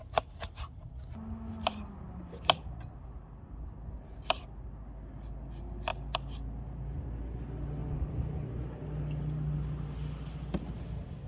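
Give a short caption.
Kitchen knife slicing an onion into rings on a plastic cutting board.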